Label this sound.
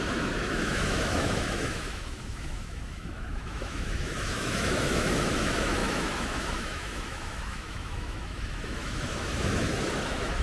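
ocean waves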